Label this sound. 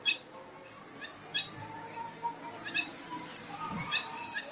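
hamerkop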